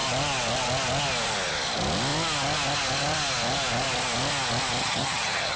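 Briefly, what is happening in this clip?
Stihl MS 251 chainsaw's two-stroke engine revved up and down in quick repeated blips of the throttle.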